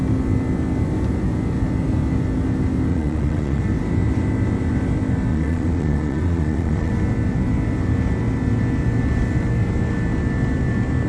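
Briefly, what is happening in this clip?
Airbus A330-200's Pratt & Whitney PW4168A turbofans spooling up to takeoff thrust, heard from inside the cabin.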